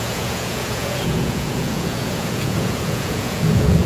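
Steady rushing of water, an even hiss with no break, from the water feature of an aquarium turtle tank. A brief low rumble comes near the end.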